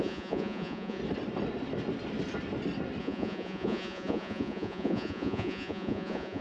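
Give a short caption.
Passenger train coach running along the track: a steady rumble and rattle with frequent irregular knocks from the wheels on the rails.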